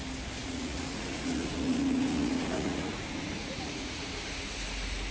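ZiU-682 trolleybus passing close by on a wet road: tyres hissing on the wet asphalt over a steady electric hum, loudest as it goes by about one and a half seconds in, then easing off.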